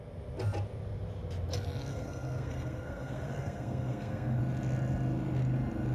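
CNC milling machine's X-axis drive motor moving the table back to zero under closed-loop control from the linear scales: a steady whine over a low hum that swells and eases. It starts about one and a half seconds in, after a couple of short clicks.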